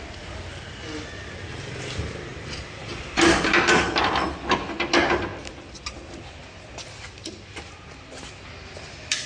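A sheet-metal door clanking and rattling as it is unlocked and pushed open, with a cluster of loud metallic knocks from about three to five seconds in, then a few lighter clicks near the end.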